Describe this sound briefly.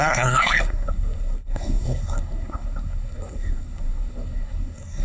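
Marine mammal calls heard underwater.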